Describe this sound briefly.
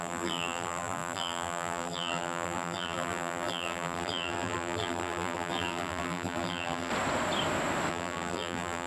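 An animal chirping.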